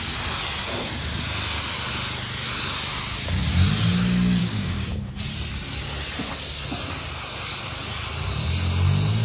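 Gravity-feed air spray gun hissing steadily as it sprays plastic primer onto a bare plastic bumper. The hiss breaks off for a moment about halfway, and a low hum swells twice underneath.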